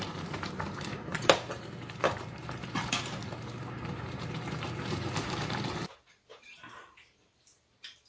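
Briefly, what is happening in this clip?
Rice noodles cooking in a pan on an induction hob: a steady low hum under the simmering broth, with clicks and scrapes of metal chopsticks stirring the noodles in the pan.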